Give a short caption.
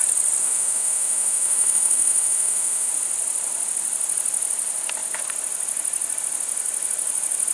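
Crickets trilling in a steady, high-pitched, unbroken chorus.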